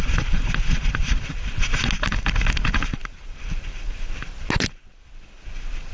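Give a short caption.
Handling noise from a GoPro camera hung at a running dog's side: irregular knocks, bumps and rubbing of the housing against the dog's fur and nearby objects. The noise comes in bouts with quieter stretches between them.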